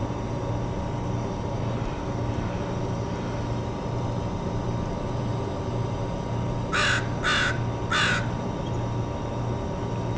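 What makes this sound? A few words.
crow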